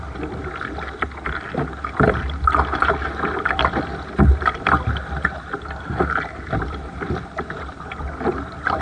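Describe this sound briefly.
Seabird Discovery sea kayak being paddled: irregular paddle splashes and drips over a steady wash of moving water.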